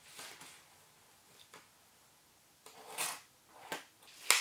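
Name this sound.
tape measure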